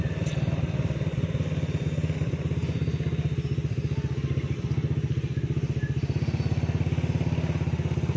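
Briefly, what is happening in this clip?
Motorbike engine running steadily while riding along a road, a constant low drone with a few light clicks.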